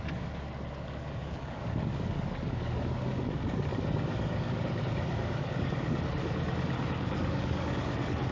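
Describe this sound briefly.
Caterpillar C15 inline-six turbo diesel in a Peterbilt 379 idling, its note shifting slightly up and down at times.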